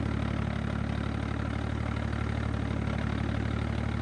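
Single-turbo BMW 335i's N54 straight-six idling with the AC on, over a steady rattle from its DKM twin-disc clutch with the pedal released. The AC raises the idle, which makes the clutch chatter louder; it almost sounds like something's broken or loose, a known trait of this twin-disc clutch.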